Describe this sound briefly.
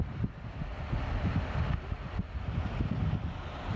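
Wind rushing over the microphone and road noise from a moving car, filmed out an open side window.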